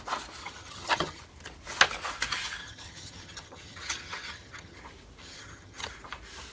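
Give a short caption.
Soft rustling of the paper pages of a thin bird field-list booklet as it is opened and flipped through by hand.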